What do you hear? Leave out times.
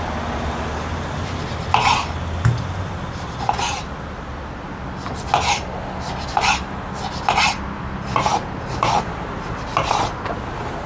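Kitchen knife chopping bell peppers and a tomato on a bamboo cutting board, the blade knocking sharply on the wood at each cut.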